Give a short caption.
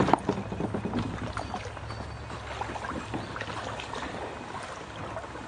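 Creek water lapping against a kayak hull while it sits near the bank.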